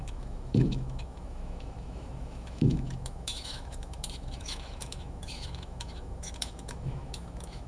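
Small tools and parts of a paintball marker being handled on a workbench: two sharp knocks about two seconds apart, then a run of faint light clicks and ticks as the breakbeam eyes are worked out of the body.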